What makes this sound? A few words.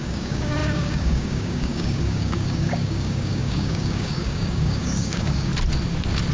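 insect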